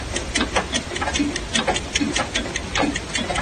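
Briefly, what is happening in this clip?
Antique French miniature grandfather clock ticking: faint, steady, evenly spaced ticks from its running movement.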